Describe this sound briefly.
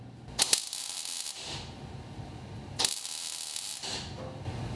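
MIG welder tack-welding sheet-steel firewall panels.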